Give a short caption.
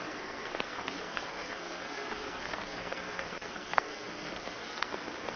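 Steady rain hiss with now and then a single louder drop ticking. Faint high chirping comes in short repeated runs over it.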